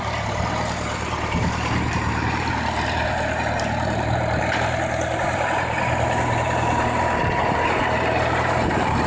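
Old red farm tractor's engine running steadily as it drives over soft, muddy ground, getting louder as it comes closer.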